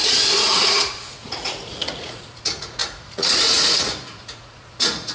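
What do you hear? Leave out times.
Cordless drill with an 8 mm socket spinning out the screws of a pickup's underbody pan, whirring in four short bursts, the first two the longest.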